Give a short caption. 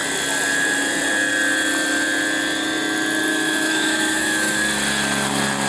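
Electric motor and tandem rotors of a large scale model Piasecki H-21 RC helicopter in flight: a steady high-pitched whine over rotor blade noise.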